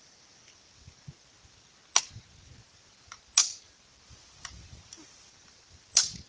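Three sharp gunshots, about two, three and a half and six seconds in, fired while the carbine at the bench is not being aimed, so from other shooters on the range. Faint clicks of a rifle being handled fall between them.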